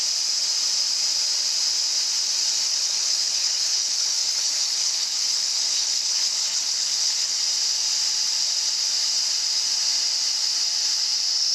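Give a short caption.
CNC spindle running at high speed while a small end mill cuts a pocket into a throat plate: a steady high-pitched whine over cutting noise.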